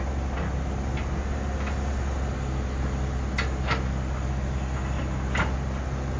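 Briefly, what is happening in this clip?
Case N Series backhoe loader's diesel engine running steadily while the backhoe digs.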